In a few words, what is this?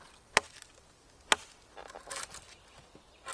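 knife on wood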